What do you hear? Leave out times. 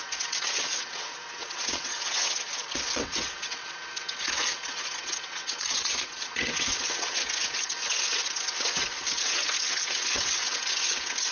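Plastic courier mailer bag being handled, slit with a snap-off utility knife and torn open.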